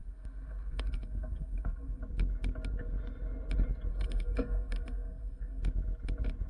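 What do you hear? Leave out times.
Pickup truck driving slowly over a rough dirt yard towing an empty flatbed car trailer.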